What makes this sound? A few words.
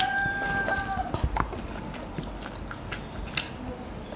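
rooster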